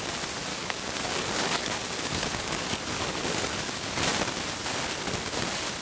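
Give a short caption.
A steady, even hiss, with a few faint clicks from hands handling the toy drone's plastic propellers.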